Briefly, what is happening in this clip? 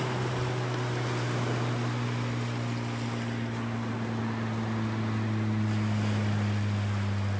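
A motorboat engine drones steadily, its pitch slowly falling, over small waves washing onto the sand.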